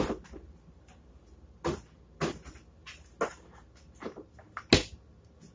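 A series of short knocks, clicks and clunks from household objects being handled and set down, the loudest right at the start and another about five seconds in.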